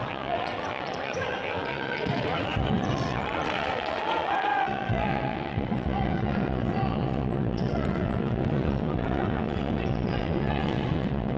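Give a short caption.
A futsal game in a gymnasium: players and onlookers keep shouting and calling, over the thuds of the ball being kicked and bounced on the hardwood court.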